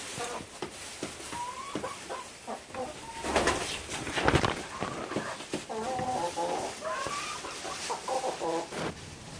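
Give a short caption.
Hens clucking and giving short calls. A few sharp thumps and rustles come in between.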